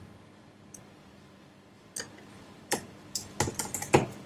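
Typing on a computer keyboard: quiet at first, then a run of uneven keystrokes starting about two seconds in.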